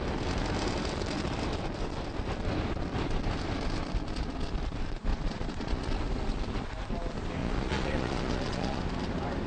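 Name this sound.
rocket engine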